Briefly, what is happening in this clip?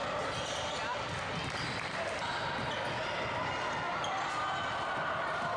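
Basketball bounced on a hardwood gym floor at the free-throw line, over steady crowd chatter and voices in the gym.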